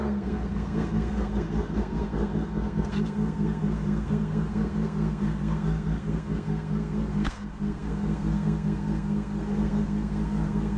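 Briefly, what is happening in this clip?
Nissan Skyline R32 GT-R's RB28 straight-six engine starting, settling into a steady idle.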